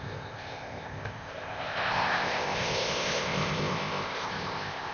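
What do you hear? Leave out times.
A vehicle going by.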